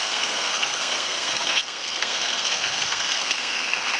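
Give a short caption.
Small hail pelting a concrete patio.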